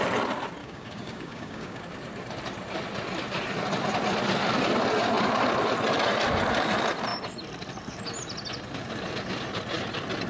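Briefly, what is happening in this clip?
Coal-fired 7¼-inch gauge miniature steam locomotive, a model of an Orenstein & Koppel industrial engine, running along the track with its exhaust chuffing in a fast rhythm.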